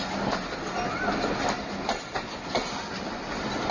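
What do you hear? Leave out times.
Pakistan Railways passenger coaches rolling past close by, their wheels clattering over the rail joints in a continuous clickety-clack with a steady rumble.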